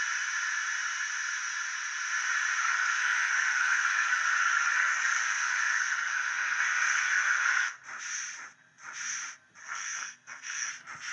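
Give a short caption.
Model steam locomotive sound from a DCC sound decoder playing a Wheeltappers A5 tank engine sound file through a small tablet speaker.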